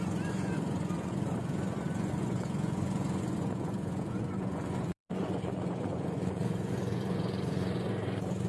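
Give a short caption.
Outrigger bangka boat's motor running steadily under way, a low drone that holds one pitch throughout.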